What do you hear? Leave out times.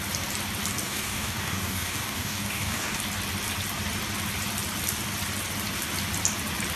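Water from an open garden hose spraying and splashing steadily onto a pebble-tiled floor and wall, a continuous hiss like heavy rain on a hard surface.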